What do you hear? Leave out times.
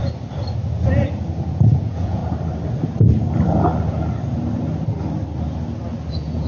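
Players' voices calling across a small-sided football pitch, with several sharp thuds of the ball being struck.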